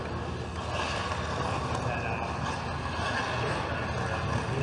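Hockey skate blades scraping and carving on rink ice as a skater moves around the net, the scraping building about a second in. A steady low hum runs underneath.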